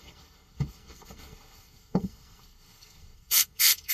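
Aerosol brake cleaner sprayed onto motorbike brake pads in several short hissing bursts near the end. Before the spraying there is rag rubbing and two soft knocks of parts handled on the towelled bench.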